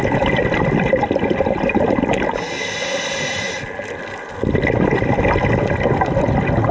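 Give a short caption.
A scuba diver's regulator breathing, heard underwater. Short hissing inhalations alternate with longer bubbling exhalations, about five breath cycles.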